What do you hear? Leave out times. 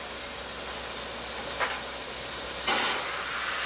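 Class 52 steam locomotive standing with steam up, hissing steadily, with a dozen or so short sharp knocks over the hiss.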